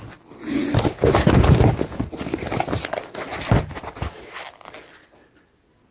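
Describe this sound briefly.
Sneakers being handled and moved about close to a phone's microphone.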